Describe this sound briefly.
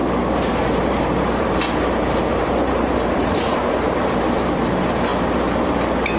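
Stainless-steel potato washing and peeling machine running: a steady mechanical clatter over a low hum, with irregular knocks as potatoes tumble against the rollers, spiral and steel trough.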